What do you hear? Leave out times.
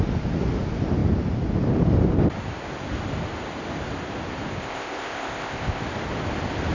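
Wind buffeting the microphone over waves breaking on a lakeshore, with a heavy low rumble.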